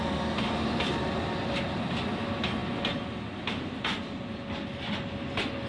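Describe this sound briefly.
A freight train of cement tank wagons rolling past close by, its steel wheels clacking over the rail joints in a fast, steady rhythm.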